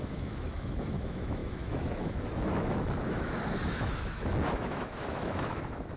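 Loud wind buffeting the microphone while moving along a road. About three and a half seconds in, a passing car's tyre hiss swells and fades.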